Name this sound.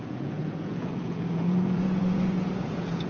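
car engine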